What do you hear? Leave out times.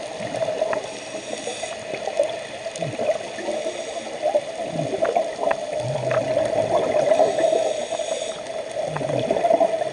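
Scuba diver breathing through a regulator underwater.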